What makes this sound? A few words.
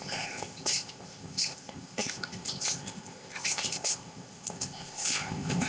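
baby monkey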